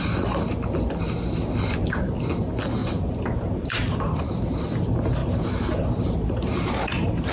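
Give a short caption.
A person biting into and chewing a fried chicken sandwich, faint, with a few soft mouth clicks along the way.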